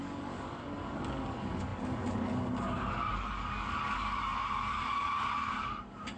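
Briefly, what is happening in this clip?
Car engine running under load while the tyres squeal in two long, wavering slides.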